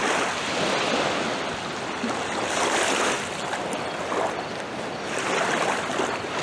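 Small waves lapping and washing up onto a sandy beach, the wash swelling about every three seconds.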